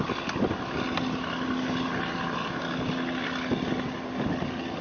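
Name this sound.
boat engine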